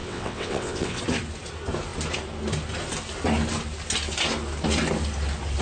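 Footsteps and scuffs of people walking over the rocky floor of a tunnel, with scattered soft knocks and clicks.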